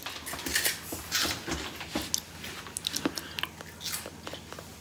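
Someone chewing and crunching Flaming Hot Monster Munch corn crisps: a run of irregular, faint crisp crunches.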